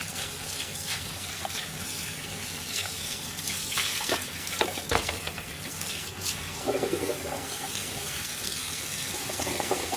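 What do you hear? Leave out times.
Kitchen tap running into a stainless steel sink as a plastic container and dishes are rinsed.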